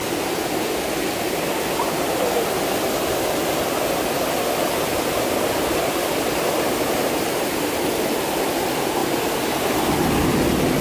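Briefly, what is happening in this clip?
Small waterfall pouring into a pool.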